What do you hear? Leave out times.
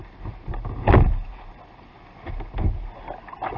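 Lake water lapping and splashing against a kayak's hull close to the microphone.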